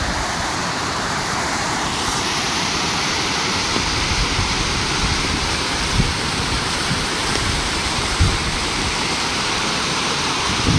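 Water pouring over a small concrete dam spillway and splashing into a rocky stream below: a steady rush that grows brighter and louder about one and a half seconds in.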